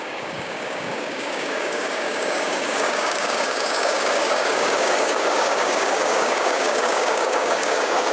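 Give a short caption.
Gauge 1 model train running past on garden track: a steady, dense clatter of wheels on the rails.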